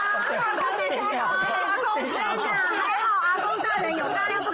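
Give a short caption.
Several voices talking and exclaiming over one another: lively group chatter.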